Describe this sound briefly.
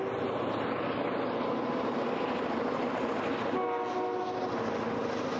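CN freight train led by EMD diesel locomotives approaching and passing, the engine drone growing steadily louder.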